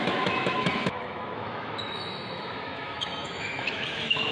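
Badminton played on an indoor court: a quick run of light clicks in the first second, then sports shoes squeaking on the court floor, and one sharp racket-on-shuttlecock hit a little past four seconds in.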